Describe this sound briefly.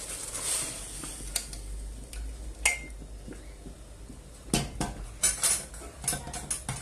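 Stainless-steel pots knocking and clinking together as thick broccoli purée is poured from a large pot into a saucepan.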